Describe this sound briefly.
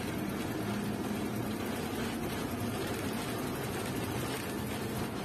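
SBSTC express bus under way, its engine and road noise making a steady rumble with a faint low hum.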